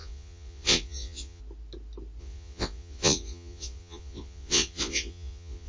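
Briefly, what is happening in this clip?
Flex cable connectors being popped off a smartphone main board with a plastic pry pick: a string of sharp, irregularly spaced clicks.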